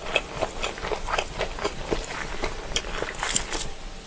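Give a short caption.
Close-miked chewing of slices of spicy pressed chicken-feet terrine (dakbal pyeonyuk), a steady stream of small mouth clicks and bites.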